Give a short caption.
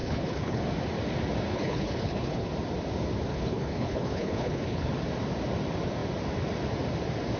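Ocean surf breaking on a sandy beach: a steady rush of water.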